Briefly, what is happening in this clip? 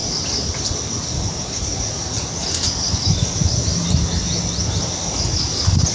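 Insects chirring steadily in a high-pitched chorus, with a few soft low thumps.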